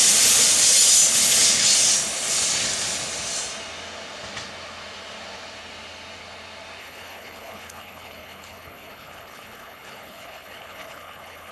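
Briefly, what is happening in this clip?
Passenger train coaches rolling past, their wheels rumbling and hissing on the rails.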